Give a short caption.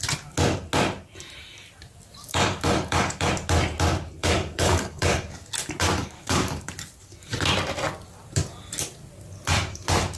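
Hands taking a smartphone apart with metal nippers and a pry tool: a long run of quick clicks, snaps and knocks of metal on plastic and cracked glass.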